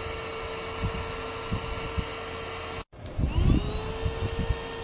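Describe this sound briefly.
Handheld cordless vacuum cleaner running with a steady high-pitched whine.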